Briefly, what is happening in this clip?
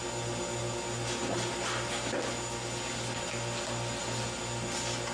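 Steady electrical mains hum in a small room.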